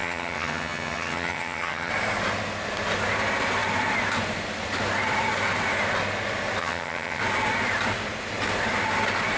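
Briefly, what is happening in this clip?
OCE Arizona 350 XT flatbed UV printer printing.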